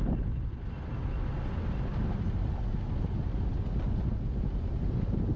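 A four-wheel drive travelling along a dirt track, heard as a steady low rumble with wind buffeting the microphone.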